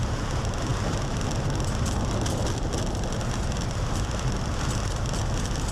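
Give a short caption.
Steady low rumble of a motor vehicle driving through heavy rain, with an even hiss of rain and wet road over it.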